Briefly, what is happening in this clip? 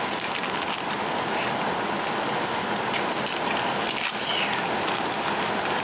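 Crinkling and crackling of foil booster-pack wrappers as Yu-Gi-Oh trading-card packs are handled and opened, with many small clicks throughout.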